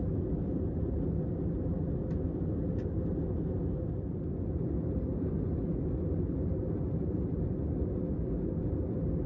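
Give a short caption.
Steady roar inside a jet airliner's cabin at cruise: engine and airflow noise, deep and even, with now and then a faint click.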